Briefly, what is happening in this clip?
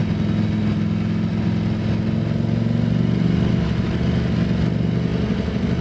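2022 Ducati Streetfighter V4S's 1103 cc V4 engine running at low revs while the bike cruises slowly, the engine note shifting in pitch a few times as the revs change.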